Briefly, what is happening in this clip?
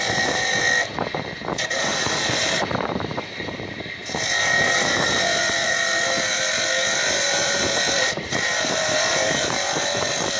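Electric motor spinning a sanding disc while a block of rock salt is pressed against it: a steady grinding hiss with a whine that wavers as the pressure changes. The hiss eases off briefly a few times.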